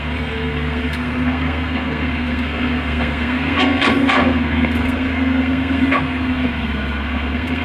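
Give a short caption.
JCB tracked excavator's diesel engine running steadily under load.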